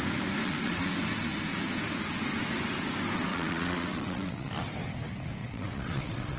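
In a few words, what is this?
motocross bikes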